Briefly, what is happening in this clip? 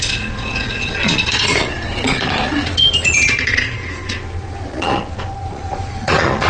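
Wooden toys clattering: scattered wooden knocks.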